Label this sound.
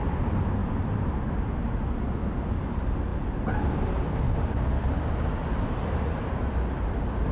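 traffic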